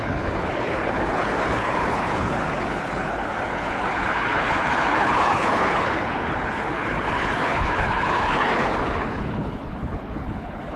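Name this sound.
jet airliner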